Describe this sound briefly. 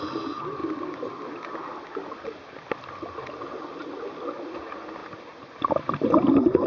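Scuba diver's breathing heard underwater.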